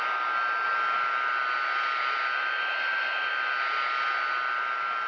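Boeing 747-200's Pratt & Whitney JT9D-7 turbofan engines running: a steady jet rush with a strong high whine, beginning to fade near the end.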